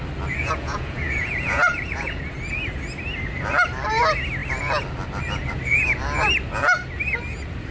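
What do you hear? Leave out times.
Canada geese calling.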